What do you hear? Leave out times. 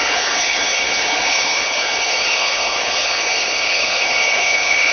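Makita plunge track saw cutting plywood along its guide rail, with a small homemade battery-powered vacuum cleaner running as its dust extractor.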